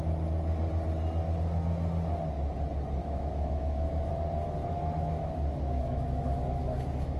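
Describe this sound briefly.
Inside the cabin of a NABI 42-BRT transit bus under way: a steady engine and road rumble.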